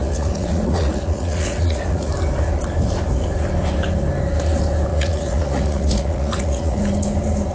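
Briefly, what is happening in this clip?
A person chewing and eating soft flatbread with vegetable curry, with small wet mouth sounds and scattered clicks, over a steady hum.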